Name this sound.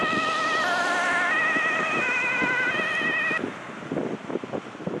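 ambulance siren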